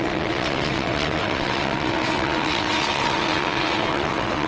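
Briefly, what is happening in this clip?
Boeing 777-200ER twin jet engines on a landing, running loudly and steadily with a rumble and a steady whine.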